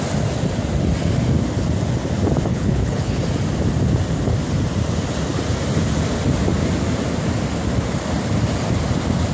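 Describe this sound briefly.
Sea surf breaking and washing up the sand in foam, with wind noise rumbling on the microphone.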